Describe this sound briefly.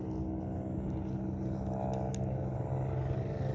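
A vehicle engine running steadily, growing slightly louder.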